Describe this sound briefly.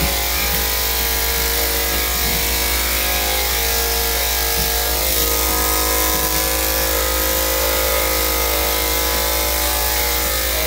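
Electric dog clippers fitted with a #5 blade running steadily, a continuous motor hum.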